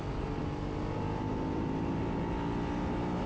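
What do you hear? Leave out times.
Ducati Monster 821's L-twin engine pulling under acceleration at speed, its pitch climbing slowly.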